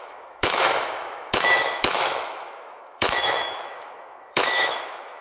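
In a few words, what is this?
pistol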